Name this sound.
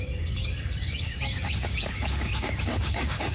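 knife on wood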